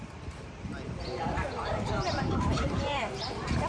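Several people talking at once, casual overlapping voices that grow louder about a second in.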